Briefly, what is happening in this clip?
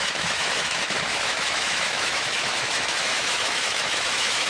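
Strings of red firecrackers going off continuously, a dense, unbroken rapid crackle of small bangs.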